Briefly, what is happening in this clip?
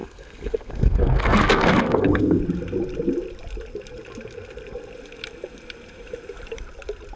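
Scuba diver breathing through a regulator, heard underwater.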